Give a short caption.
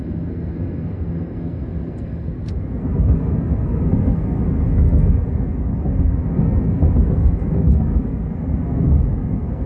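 Car cabin road noise while driving on wet pavement.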